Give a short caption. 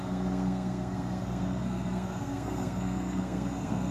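Sumitomo hydraulic excavator's diesel engine running steadily.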